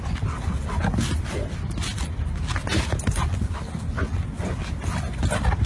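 A golden retriever scrambling about on grass, with irregular short scuffs and rustles and no barking.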